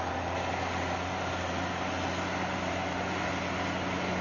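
Diesel engine of a Kubota DC70 combine harvester converted to a crawler rotary tiller, running steadily under load as the tiller churns through wet paddy mud.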